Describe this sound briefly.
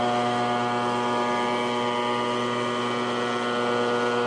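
Shop Fox shaper running steadily with a constant whine as its cutter mills a curved, full-round wood molding, the pitch shifting slightly a few times as the cut loads it.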